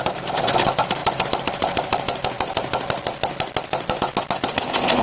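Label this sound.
model gas engine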